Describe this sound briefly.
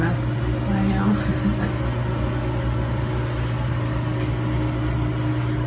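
A switch clicks.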